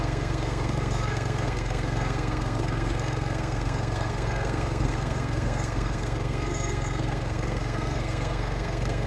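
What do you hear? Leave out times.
1971 John Deere 140 H3 garden tractor's single-cylinder Kohler engine running steadily under load, pulling a Brinly sleeve-hitch moldboard plow through sod.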